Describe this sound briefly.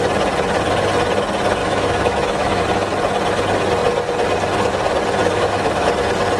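Milling machine spindle running steadily while a two-flute slot drill cuts metal at a reduced feed rate.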